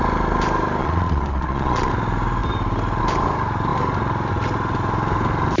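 Royal Enfield Himalayan's single-cylinder engine running steadily at low revs, with a short clatter near the end.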